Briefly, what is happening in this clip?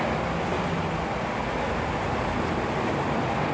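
Hong Kong double-decker tram running along its track: a steady rumble of steel wheels on the rails.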